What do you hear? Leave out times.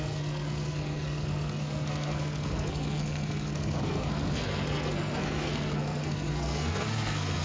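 Honda Insight ZE2's 1.3-litre LDA four-cylinder engine idling steadily.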